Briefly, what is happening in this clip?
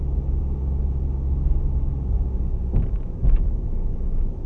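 Car engine running and tyres rolling, heard from inside the car, as it drives through a multi-storey car park and up a concrete ramp.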